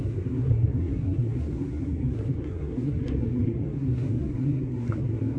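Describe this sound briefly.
Steady low rumble of a regional passenger train running, heard from inside the carriage, with a few faint clicks from the wheels over rail joints.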